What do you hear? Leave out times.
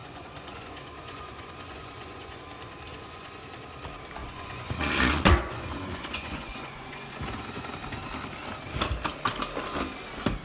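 LG Hom-Bot robot vacuum running, its motor and brushes giving a steady whine.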